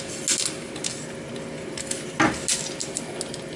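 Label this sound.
toy figure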